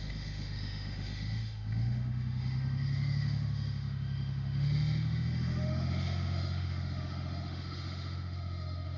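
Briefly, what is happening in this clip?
Challenger Armoured Repair and Recovery Vehicle's V12 diesel engine running under load as the tracked vehicle drives off.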